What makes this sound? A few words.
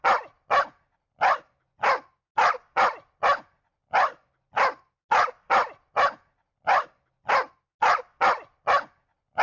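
dog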